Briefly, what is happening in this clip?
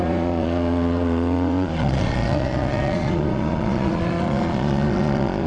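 Classic BMW racing motorcycle engine heard from on board, pulling hard with its pitch climbing and dropping back again and again as it shifts through the gears.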